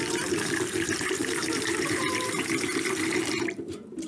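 Kitchen tap running into a rice cooker's inner pot as rice is rinsed and rubbed by hand. The water stops about three and a half seconds in.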